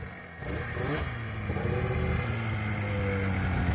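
Snowmobile engine running as the machine drives up close. It gets louder about half a second in, rises briefly in pitch, then holds a steady note.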